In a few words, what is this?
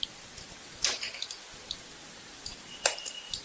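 computer clicks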